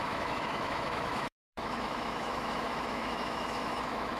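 City bus engine idling at the kerb, a steady running noise. The sound drops out briefly about one and a half seconds in.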